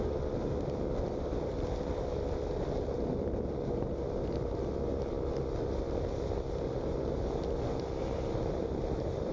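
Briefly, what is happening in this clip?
KTM Duke motorcycle engine running with its exhaust baffle removed.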